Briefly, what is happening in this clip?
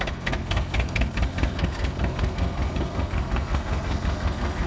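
John Deere 720's two-cylinder engine chugging with its even, pulsing exhaust beat as it works under load, pulling the sled down the dirt track.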